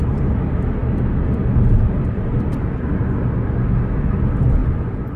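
Car driving, heard from inside the cabin: steady engine and road rumble.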